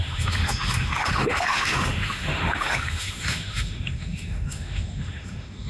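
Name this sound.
water splashing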